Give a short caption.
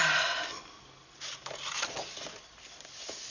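Paper pages of a colouring book being turned, rustling in a few short swishes.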